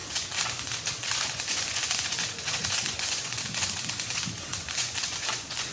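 Black sesame seeds dry-roasting on high flame in a stainless steel kadai, stirred continuously with a wooden spatula: a dense, steady crackle of seeds shifting and starting to pop.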